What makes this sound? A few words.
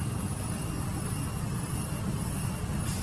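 rumble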